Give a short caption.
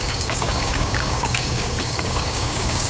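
Scattered light knocks and clicks of a dog's paws and nails on the wooden planks of an agility dog walk and A-frame, over a low steady rumble.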